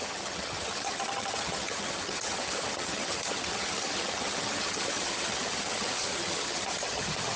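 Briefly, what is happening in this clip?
Chicken wings boiling in a wide metal pot of water: a steady hiss with scattered sharp pops and clicks, as a wooden spoon stirs and scoops the wings out into a bamboo basket.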